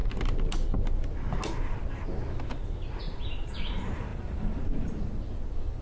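Steady low rumble of background ambience, with a few sharp clicks in the first two seconds and three quick high chirps falling in pitch about three seconds in.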